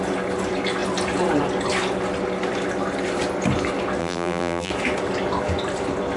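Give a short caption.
Kitchen work sounds.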